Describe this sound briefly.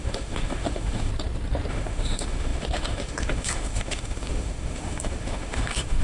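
Chewing and biting food, with irregular crunches.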